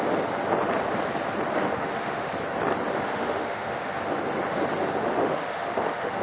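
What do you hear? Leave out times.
Wind buffeting the microphone over water rushing and slapping along a small boat in choppy water, with a faint steady motor hum underneath.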